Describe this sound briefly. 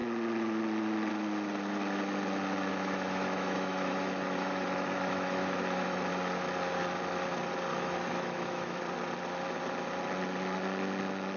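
Radio-controlled model airplane's engine heard from a camera aboard the plane, running with a rush of wind.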